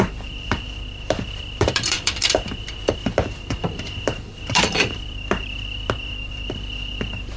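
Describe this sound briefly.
Night ambience of crickets: a steady high trill that runs on with small breaks, with scattered sharp knocks and clicks.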